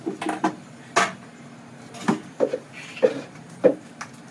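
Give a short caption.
Pots, pans and metal utensils clinking and clattering at a stove during cooking, in irregular knocks and scrapes.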